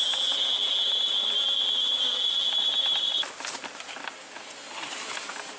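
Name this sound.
insect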